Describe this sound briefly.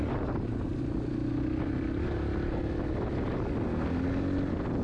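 Dirt bike engine running while ridden along a trail, heard from on the bike.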